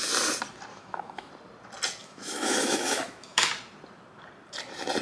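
A person slurping and eating mouthfuls of spicy instant noodles in three short noisy bursts, with a few light clicks and taps between them.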